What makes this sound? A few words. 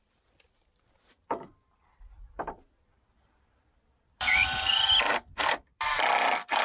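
power drill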